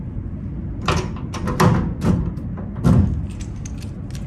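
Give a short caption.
A door shutting with a heavy thud.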